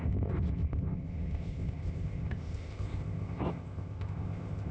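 Steady low rumble of a moving aerial tramway cabin, with wind on the microphone. A few faint clicks come in the first second, and a brief higher sound about three and a half seconds in.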